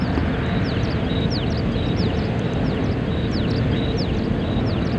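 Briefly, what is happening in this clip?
Outdoor ambience.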